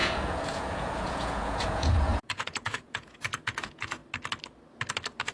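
Steady outdoor background noise with a low rumble and a brief low thump, then about two seconds in it cuts off abruptly to a fast, irregular run of computer keyboard typing clicks.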